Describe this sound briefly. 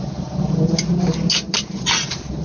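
A steel plate and a metal spirit level being shifted and set down on the steel table of a hydraulic press: scattered metallic clanks and clicks.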